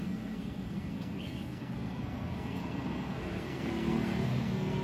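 An engine running steadily, a low, even hum, with a few faint high chirps over it.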